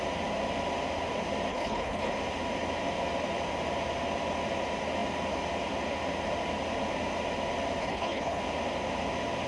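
Steady electrical hiss with a thin, constant whine from the Tecnam P2010 cockpit audio, with the avionics powered and the engine not yet started.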